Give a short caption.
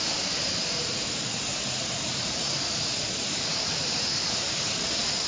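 Small L6036 quadcopter flying: its motors and propellers make a steady hiss with a high whine that wavers up and down as the throttle changes.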